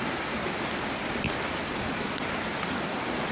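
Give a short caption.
Rice boiling hard in a blackened pot over a wood fire: a steady rushing, bubbling hiss.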